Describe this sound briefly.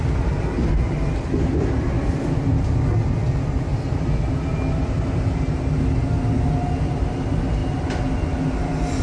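Rubber-tyred VAL automatic metro train running at speed, heard from inside the car: a steady low rumble with a faint motor whine and a few light rattles.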